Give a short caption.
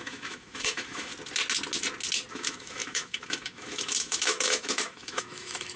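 Scissors snipping and slicing through clear packing tape on a cardboard box, with the tape tearing and the cardboard crackling and rustling as the box is worked open. Irregular snips and crackles come in clusters.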